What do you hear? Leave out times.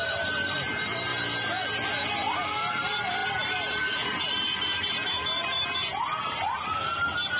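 Several sirens whooping over one another, each call a quick rise in pitch, above the low rumble of motorcycle and car engines in a slow motorcade.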